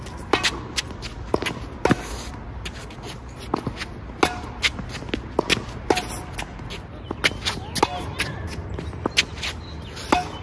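Tennis rally: sharp pops of a tennis ball struck off racket strings, the loudest about every two seconds as the nearby player volleys, with fainter hits and ball knocks from across the court between them.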